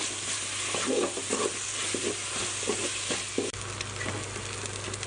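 Chopped onions and green chillies sizzling as they fry in a pot, with a steel ladle scraping against the pot in a run of short strokes as they are stirred. The scraping stops a little past halfway and the sizzling goes on.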